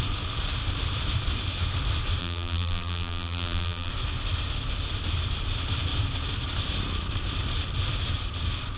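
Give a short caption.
BMW adventure motorcycle running at a steady cruising speed, its engine a constant low rumble under heavy wind rush on the microphone.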